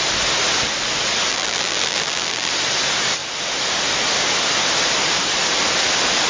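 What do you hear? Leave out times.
Hurricane wind and rain outdoors: a steady rushing noise of wind through the trees and on the microphone.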